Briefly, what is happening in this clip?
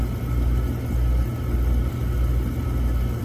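Beckett oil burner firing steadily: a low motor-and-flame drone that pulses slightly, with a faint steady whine above it. The flame is burning sooty, with some smoke.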